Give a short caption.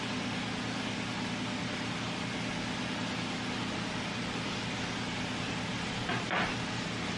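A steady low hum fills the kitchen.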